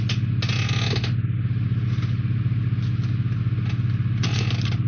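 Model-kit parts being handled and set down on a work surface: scattered light clicks and knocks, with a brief rustle about a second in and another cluster of clicks near the end, over a steady low background hum.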